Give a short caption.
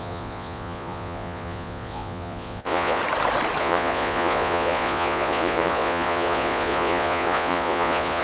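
River water rushing steadily, cut abruptly with two quieter stretches where small birds chirp over and over in short high notes.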